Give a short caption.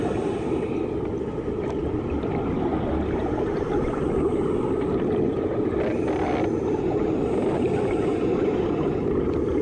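Muffled underwater sound of a swimming pool as heard below the surface: a steady low rushing of moving water.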